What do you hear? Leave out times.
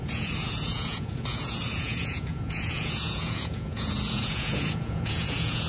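Aerosol spray-paint can hissing in repeated short bursts, with brief breaks between passes.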